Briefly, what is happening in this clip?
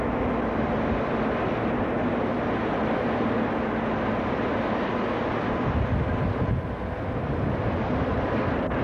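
Diesel locomotive engine running close by as it passes, a steady low hum under a broad rushing noise.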